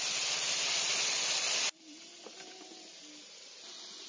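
Kul (jujubes) frying in oil in a kadai, a loud steady sizzling hiss that cuts off suddenly about two seconds in; after that only a much quieter room sound with a few faint tones.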